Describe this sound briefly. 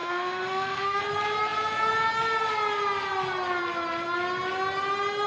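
Goal siren sounding after a goal, one long continuous wail.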